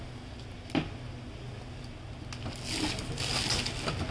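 Small plastic clicks and handling noise from an EcoTank printer's ink tank and ink bottle: a single sharp click about a second in, then a stretch of crinkly rustling with small clicks near the end as the bottle is set onto the tank's filler.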